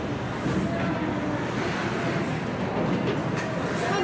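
Steady din of an indoor ice rink during a hockey game: skates on the ice and the hum of the arena, with faint voices under it and no single sharp event.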